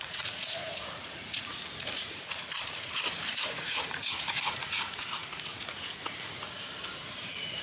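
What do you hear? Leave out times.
Long-tailed macaque chewing crunchy fried snack sticks.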